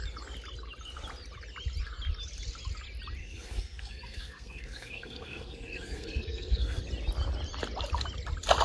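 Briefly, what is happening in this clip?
Outdoor lakeside ambience: wind rumbling on the microphone, with scattered birdsong chirps throughout.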